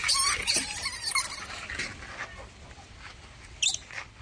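Baby monkey screeching in high-pitched, wavering squeals for about a second and a half, then one short sharp squeak near the end.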